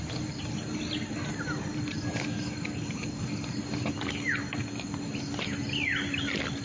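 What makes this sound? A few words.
birds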